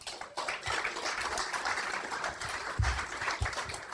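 Audience applauding, many hands clapping, thinning near the end. A low thump about three seconds in is the loudest moment, with a smaller one just after.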